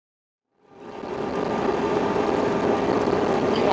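Silence, then about a second in the cabin noise of an airliner on the runway just after landing fades in: a steady rushing noise with a low steady hum.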